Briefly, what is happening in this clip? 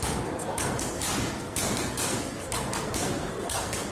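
Boxing gloves striking focus mitts in quick combinations.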